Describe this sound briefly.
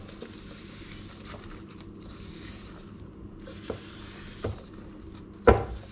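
Kitchen knife knocking on a bamboo cutting board as cherry tomatoes are sliced: a handful of sharp, irregularly spaced knocks rather than a steady chopping rhythm.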